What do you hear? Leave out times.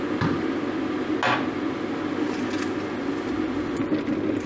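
Glassware clinking on a kitchen counter as a glass teapot and its metal infuser are handled.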